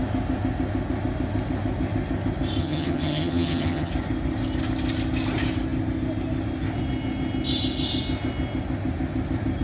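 A diesel locomotive's engine running steadily close by: a steady low hum over a pulsing rumble.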